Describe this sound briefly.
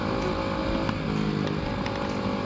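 Motorcycle engine running under way, with rushing wind noise over it.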